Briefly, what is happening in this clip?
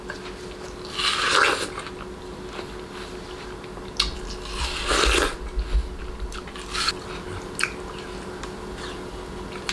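A person biting into and chewing watermelon.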